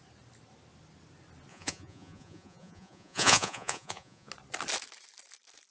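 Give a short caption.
Metallized plastic cookie bag crinkling as it is handled and turned over, in repeated bursts of rustling with short pauses between.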